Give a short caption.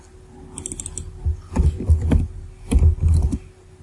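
Typing on a computer keyboard, with mouse clicks.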